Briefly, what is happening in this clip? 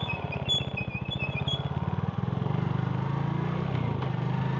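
Small motorcycle engine running under way, heard from the rider's position, with road and wind noise.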